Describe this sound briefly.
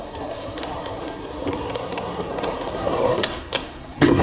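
Skateboard wheels rolling on concrete, getting louder as the board approaches.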